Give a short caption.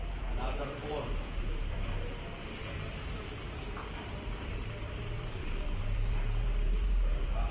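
Gym background of indistinct voices over a steady low rumble.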